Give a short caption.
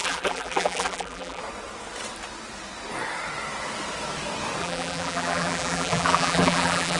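A few clattering knocks.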